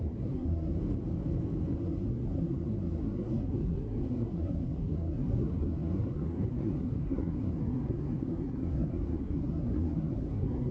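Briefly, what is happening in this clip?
Steady cabin noise of a Boeing 737-700 in flight, heard from a window seat over the wing. Its CFM56 engines and the airflow make a constant, even low drone, with a faint steady hum above it.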